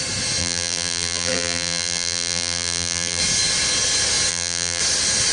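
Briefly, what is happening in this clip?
NSW 32-class steam locomotive 3265 standing with steam up, giving a steady hiss of escaping steam with a few high tones in it and a low rumble beneath.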